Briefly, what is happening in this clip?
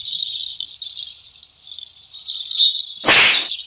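A steady high insect trill, like crickets.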